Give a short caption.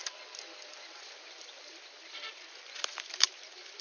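Handling noise of chainsaws being lifted and moved on a log.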